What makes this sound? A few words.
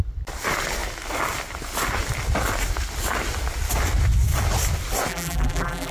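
footsteps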